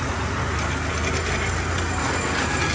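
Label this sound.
light rail train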